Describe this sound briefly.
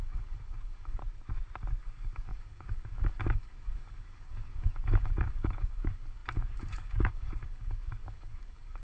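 Wind rumbling on the microphone of a bicycle-borne camera riding over a rough dirt road, with a steady run of irregular knocks and rattles as the bike and camera jolt over the bumps.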